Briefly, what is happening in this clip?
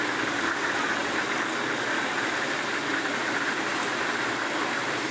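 Steady sizzling noise of a deep-frying station at a fried-chicken stall, with food frying in hot oil over a strong gas flame.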